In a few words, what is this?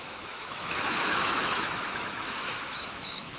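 ocean waves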